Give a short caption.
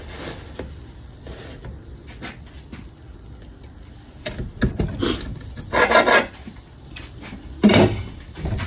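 A large kitchen knife cutting through baked pizza crust, its blade scraping and knocking on the black pan beneath: several short rasping strokes among sharp knocks.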